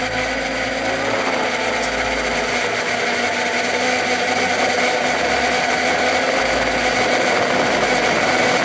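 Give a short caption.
Brushless motors and 8-inch propellers of a Hobbyking X525 quadcopter in flight, heard through its onboard camera's microphone: a steady buzzing hum whose pitch wavers slightly up and down.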